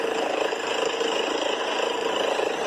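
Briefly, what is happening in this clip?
Borewell drilling rig and its truck-mounted air compressor running steadily while boring a well. The noise is loud and unbroken.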